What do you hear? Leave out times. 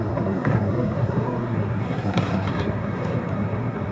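Steady hum of a gas stove burner heating a pot of water, with a few light clinks of metal and glass.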